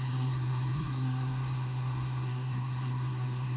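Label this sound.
excavator engine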